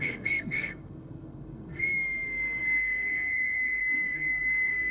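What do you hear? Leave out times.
Whistling on one high pitch: a quick run of about seven short notes.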